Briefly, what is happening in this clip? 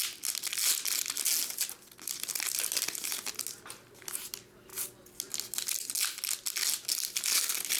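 Foil trading card pack wrappers being torn open and crinkled by hand. They crackle in repeated bursts with short lulls between.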